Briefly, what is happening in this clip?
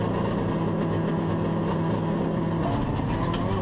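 Subaru Impreza WRX STI rally car's turbocharged flat-four engine, heard inside the cabin.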